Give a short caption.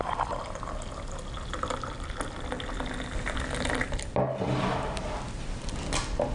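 Coffee pouring from a French press into a ceramic mug, a steady splashing stream.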